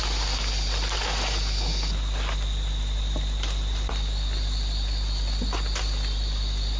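Steady high-pitched insect drone, with rustling of leaves and undergrowth and a sharp snap about three and a half seconds in as vines and branches are pulled and broken.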